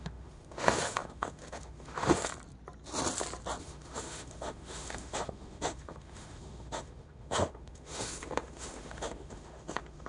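A white Jindo-mix dog chewing a bone, with irregular crunches about a second apart.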